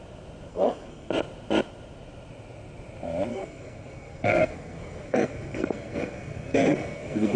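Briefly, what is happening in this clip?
Indistinct speech: short, scattered fragments of voice between quiet stretches.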